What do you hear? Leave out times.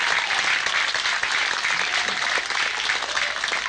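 A crowd clapping their hands, a dense, continuous patter of many claps.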